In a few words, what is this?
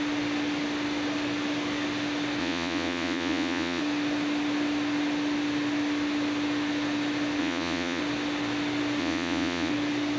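welder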